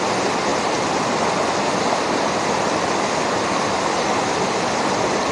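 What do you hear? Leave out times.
Fast mountain stream rushing over rocks: a steady, unchanging rush of water.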